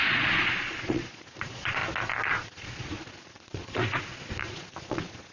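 A short burst of applause that fades within about a second, followed by a few light clicks of pool balls being gathered off the table.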